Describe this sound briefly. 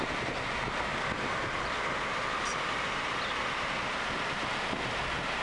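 Steady road noise from inside a moving car: tyres on asphalt and wind rushing past the body, at an even level throughout.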